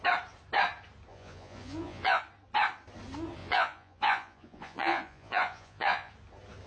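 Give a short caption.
Dog barking repeatedly at a cobra it is confronting.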